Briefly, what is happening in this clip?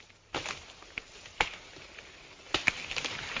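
Axe chopping into wood.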